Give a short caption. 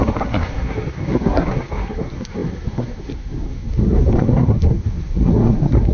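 Wind buffeting the camera microphone in gusts.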